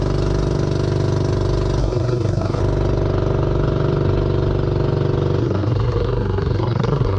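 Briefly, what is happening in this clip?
Engine of a motorized outrigger boat (bangka) running steadily while the boat is under way.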